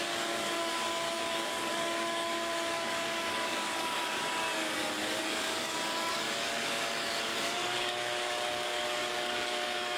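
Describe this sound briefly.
1985 Shopsmith's motor switching on and spinning up to a steady hum, driving the jointer cutterhead.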